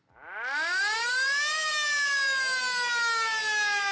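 Electric ship's siren (hooter) switched on and sounding loud: its wail climbs in pitch over about a second and a half, then slowly sinks while it keeps sounding.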